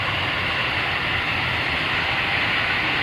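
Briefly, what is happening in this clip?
Electric train passing on the nearby tracks.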